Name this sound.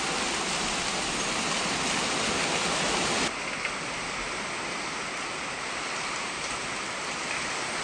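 ambient noise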